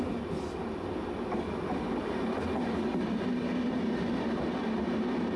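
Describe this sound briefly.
Trenitalia double-deck regional train rolling into the platform with a heavy rumble and wheel clicks over the rail joints.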